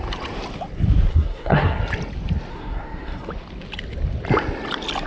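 A few knocks and handling noises with faint water sounds while two perch caught together on one rig are dealt with.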